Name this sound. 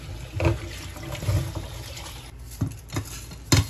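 cooking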